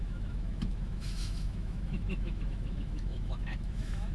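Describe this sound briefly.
A steady low rumble of idling motor vehicle engines.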